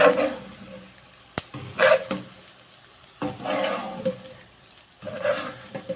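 Wire-mesh skimmer stirring and scooping through hot oil in a wok of frying tempe: four loud sweeps about two seconds apart, over a faint sizzle, with one sharp click between the first two.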